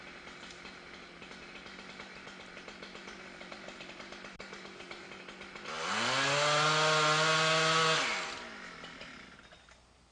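Chainsaw idling, then opened up to full throttle about five seconds in. It holds high for about two seconds, then drops back down to idle.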